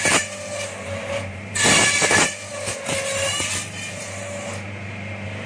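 Bamboo satay-skewer slicing and planing machine running: a steady motor hum with bursts of cutting and rattling as bamboo passes through the rollers and planer blades. The loudest burst comes about two seconds in, and the cutting noise dies away near the end, leaving the hum.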